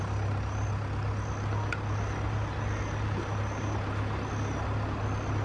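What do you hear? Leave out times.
Distant jet engines of an Airbus A320 on final approach, a steady rumble growing slowly louder as it comes closer.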